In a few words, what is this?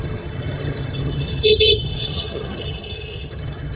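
vehicle horn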